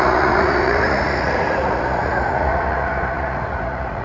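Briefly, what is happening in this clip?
Radio-control ducted-fan model jet on its takeoff run, heard from a camera riding on the plane.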